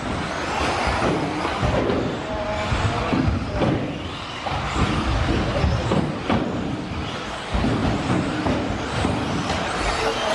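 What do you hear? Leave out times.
Several 1/10-scale electric RC off-road buggies, among them a Team Associated B5M, racing on an indoor track: a steady, dense noise of motors and tyres, with short rising whines now and then as the cars accelerate.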